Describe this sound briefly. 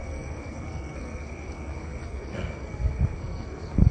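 Insects trilling steadily: one unbroken high tone with a faint, faster pulsing chirp above it. A few soft low thuds from walking sound through it.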